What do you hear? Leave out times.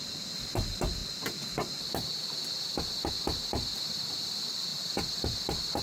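Hammer blows driving nails into wood, in quick runs of strikes with pauses between them; the first few blows ring.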